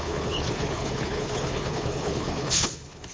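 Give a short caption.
MAN KAT1 truck's diesel engine running steadily at low speed, heard from inside the cab.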